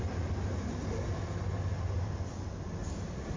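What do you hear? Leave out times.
Diesel freight locomotive's air horn sounding a chord of several notes.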